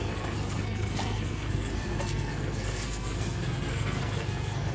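A motor vehicle's engine idling close by, a steady low hum, with a few light sharp clicks or knocks over it.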